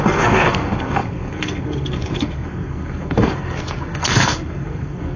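Cardboard box being opened by hand: faint rustling and scraping of the flaps, one sharp knock about three seconds in, and a short scratchy noise about a second after it.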